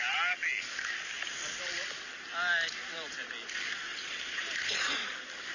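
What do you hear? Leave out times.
Slalom skis scraping over hard, rutted snow, a steady loud hiss, with voices calling out a few times.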